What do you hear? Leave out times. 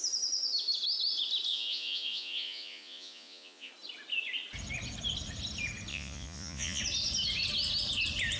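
Songbirds singing.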